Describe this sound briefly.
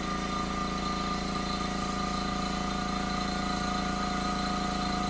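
Small piston airbrush compressor running with a steady electric-motor hum made up of several fixed tones.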